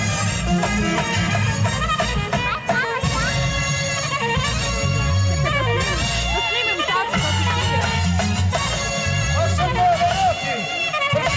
Pehlin - Rijeka, Croatia - Jurjevo-Gypsy festival
Jurjevdan Roma Annual Festival